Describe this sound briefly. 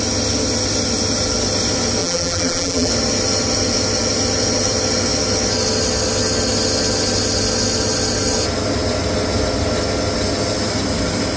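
Centre lathe turning a high-tensile steel (38MnVS6) bar into a hydraulic cylinder piston, the carbide tool cutting with a steady high hiss as chips come off.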